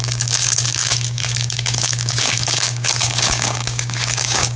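A foil trading-card pack being torn open and crinkled by hand: a run of irregular crackles and tearing that stops shortly before the end.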